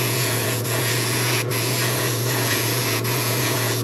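Airbrush spraying paint onto a lure body: a steady hiss with brief dips a little under a second apart, over a steady low hum.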